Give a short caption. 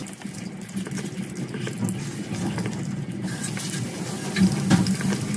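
A puppy eating soft wet dog food from a stainless steel bowl: rapid irregular licking, chewing and small clicks of its mouth against the metal, over a low steady hum.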